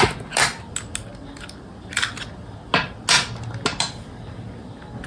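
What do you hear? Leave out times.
Scattered small plastic clicks and taps from a wireless mouse being taken apart by hand, its battery cover removed and a screwdriver brought to its screws.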